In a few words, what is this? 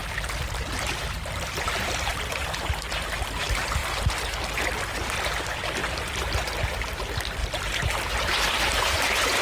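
sea water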